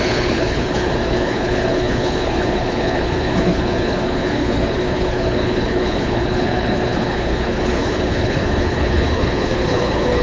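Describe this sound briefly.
Running sound from inside a Seibu 2000 series electric commuter train: a steady rumble of wheels and motors with a faint steady hum.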